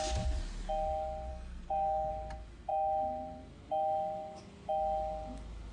Sound effects > Vehicles
car-engine-starting
Car vehicle engine starting with extra door opening beep indicator.